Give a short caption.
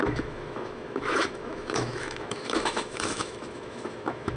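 Trading cards being handled and set down, giving scattered light clicks and taps.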